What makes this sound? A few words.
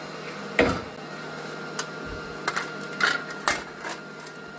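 MIG welder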